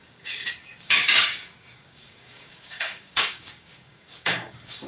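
Kitchen utensils and a plate clinking and scraping in about half a dozen irregular short knocks, the loudest about a second in.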